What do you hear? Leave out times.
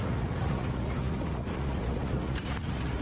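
TIM three-row trailed sugar beet harvester and its tractor running while lifting beet: a loud, steady mechanical din of engine and lifting and cleaning gear, with many short knocks.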